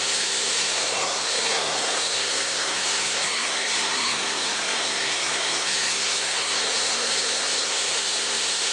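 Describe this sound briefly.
Electric hand blender running steadily in a tub of liquid soft-serve ice-cream mix, blending in the flavour: a steady high whine over a rough churning.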